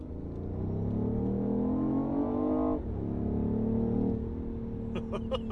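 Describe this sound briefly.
BMW i8's turbocharged three-cylinder engine accelerating at full throttle, heard inside the cabin with the exhaust flap held open.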